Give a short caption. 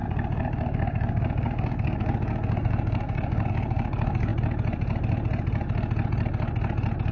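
Hot rod's engine running with a low, steady rumble that grows louder as the car approaches.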